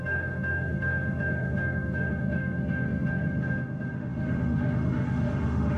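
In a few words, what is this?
crossing bell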